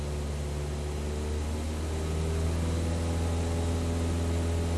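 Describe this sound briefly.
Propeller plane engine running steadily in flight: a droning stack of steady tones over a strong low hum.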